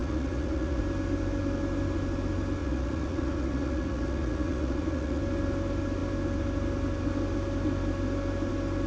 another maribor2012 inflated globe, this one on the banks of the river.
14 June 2012, 22:25